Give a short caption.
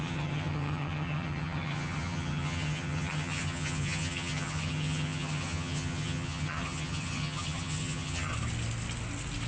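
Water from a garden hose spraying and splashing onto a wire bird cage and the concrete under it, a steady gushing hiss with a few sharp ticks of water hitting the mesh, as the cage is hosed clean.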